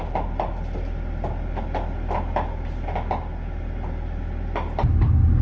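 Chains and steel parts of a disc chisel harrow clinking and clanking irregularly as it hangs from a mini excavator's bucket, over the excavator's diesel engine idling. About four and a half seconds in, a much louder, steady low engine drone takes over, as heard from inside the excavator's cab.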